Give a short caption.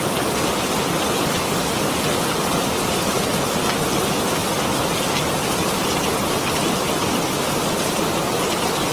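Steady rain falling.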